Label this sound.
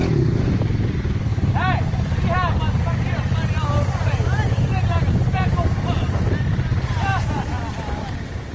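ATV engine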